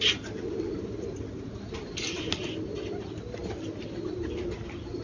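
Domestic pigeons cooing continuously, with a couple of brief higher sounds near the start and about two seconds in.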